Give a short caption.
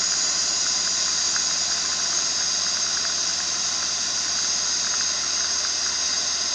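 Steady cabin noise of a Van's RV-9A light aircraft in cruise flight: engine, propeller and airflow blended into an even, high hiss that holds unchanged throughout.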